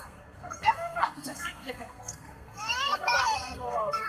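Several people's voices talking over one another, some of them high-pitched, with a louder burst of voices near the end.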